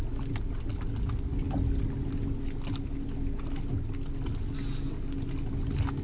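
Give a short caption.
Steady low rumble of wind and water around a bass boat on open lake water, with a steady hum running under it and a few faint clicks.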